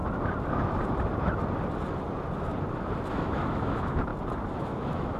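Steady wind buffeting the microphone on a small boat at sea, a loud, even rumble with no distinct events.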